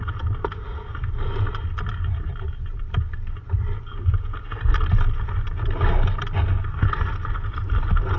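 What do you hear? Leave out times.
Wind buffeting the microphone of a camera mounted at the top of a small sailboat's mast.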